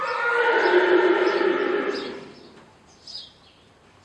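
A horse whinnying once, a loud call lasting about two seconds that falls in pitch as it goes.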